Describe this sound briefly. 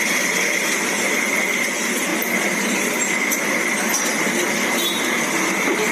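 Steady, loud street noise of running engines and traffic, with a constant high hum over it.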